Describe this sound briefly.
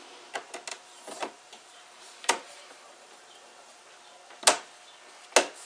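Round speaker grille pressed by hand into its chrome-ringed recess in a leather-covered Jaguar X-Type rear door panel: a run of short sharp clicks as it is pushed and seated.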